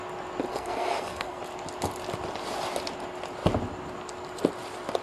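A utility knife slitting the packing tape and plastic wrapping of a parcel, with crinkling and scattered small clicks as hands handle the package. Two louder knocks a bit over halfway through and about a second later. A faint steady hum runs underneath.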